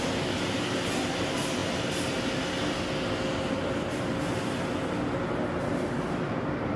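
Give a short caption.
Steady drone of running machinery: an even hum with a few held tones, and a few light clicks.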